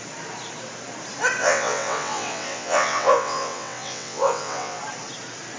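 A dog barking and yipping in three short bouts, about one, two and a half and four seconds in.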